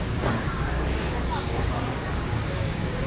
Walking in the traditional market
Sony PCM D50+ Soundman OKM II